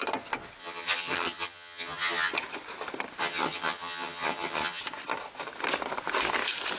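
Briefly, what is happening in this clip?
Irregular small clicks and rattles of hand work on plastic interior trim: a screwdriver turning out a loose screw and the screw being picked out by hand.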